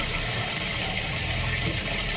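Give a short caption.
Pot of clear mustard-green and tempe soup at a rolling boil over a gas burner: a steady bubbling hiss.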